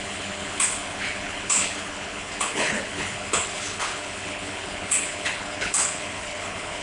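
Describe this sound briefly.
LaCimbali two-group espresso machine flushing water through both group heads: a steady pump hum with sharp, irregular clicks over it, about eight in all.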